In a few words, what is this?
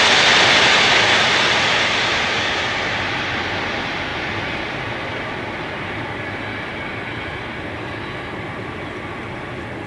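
freight train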